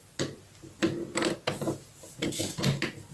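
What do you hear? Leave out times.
Parts of a Bosch GWS 7-125 angle grinder being handled and fitted together: the plastic motor housing and the metal gear head click, knock and scrape in irregular clusters.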